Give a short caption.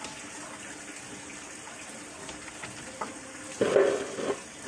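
Scattered light metallic clicks and clinks of hand tools and bolts on a car's front suspension strut and its brake-hose bracket.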